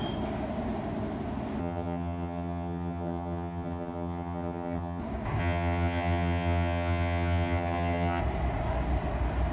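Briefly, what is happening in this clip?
Low, steady rumble of outdoor city street noise.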